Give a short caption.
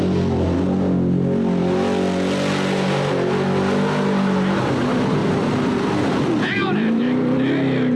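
Mud bog trucks' engines revving hard as they plow through a mud pit. The pitch drops and climbs back several times as the throttle comes off and goes back on.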